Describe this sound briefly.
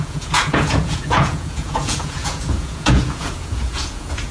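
Scattered knocks, clicks and rustling of wood and tools being handled.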